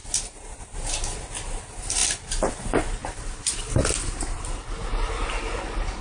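Scattered light taps and patter of a cat's paws and a cat-teaser toy on a wooden floor as the cat chases and pounces, with one louder thump about three and a half seconds in.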